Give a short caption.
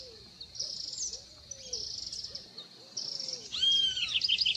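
Southern house wren singing.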